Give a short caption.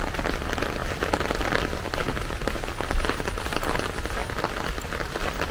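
Steady rain, with many close drops striking surfaces.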